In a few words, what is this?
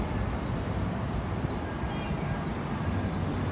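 bird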